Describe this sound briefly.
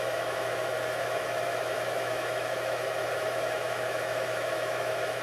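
Steady whirring hum of a small electric motor that holds one constant mid-pitched tone.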